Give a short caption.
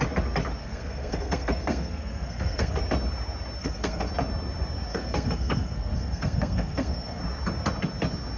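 White Pass & Yukon Route narrow-gauge train rolling along the track.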